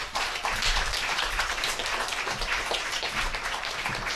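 Live audience applauding, many hands clapping at once, easing off slightly toward the end.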